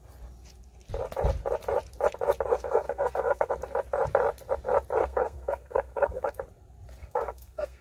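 Stone pestle working a wet garlic-and-herb paste in a granite mortar: a quick run of strokes, about five a second, starting about a second in and stopping near seven seconds, with two more just before the end.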